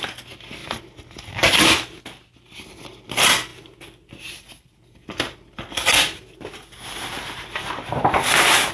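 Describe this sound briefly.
Hands tearing newspaper advertising pages into strips.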